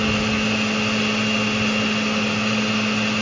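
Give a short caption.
Electric countertop blender running steadily at a constant pitch, blending milk.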